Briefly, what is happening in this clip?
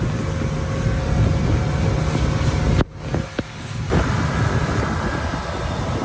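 Yamaha 200 outboard motor running as the boat travels at speed, with wind blowing across the microphone.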